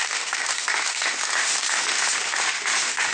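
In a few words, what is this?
applause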